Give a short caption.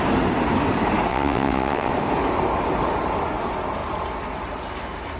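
Vande Bharat Express electric trainset passing close by, its wheels rolling on the rails.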